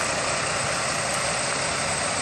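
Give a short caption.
Heavy water truck's 500 hp diesel engine idling steadily under a constant hiss.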